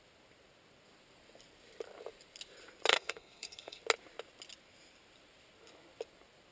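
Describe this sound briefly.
Climbing rope being taken in at a belay, with a few short clicks and scrapes of rope and gear handling over a quiet background.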